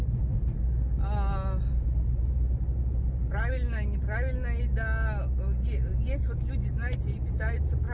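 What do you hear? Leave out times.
Steady low rumble of a moving car heard from inside its cabin, with a woman talking over it for much of the time.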